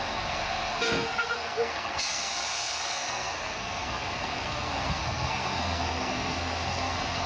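Narrow-gauge steam tank locomotive moving off, hissing steam. A little after one and a half seconds in there is a sudden burst of hiss that slowly fades, with steam blowing out low around the wheels from the open cylinder drain cocks. There is a brief high tone just over half a second in.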